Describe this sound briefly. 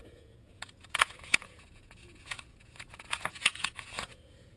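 Handling noise from a GoPro camera being set up and adjusted by hand.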